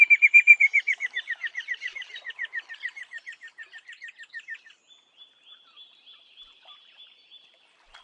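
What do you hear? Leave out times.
Rosella calling.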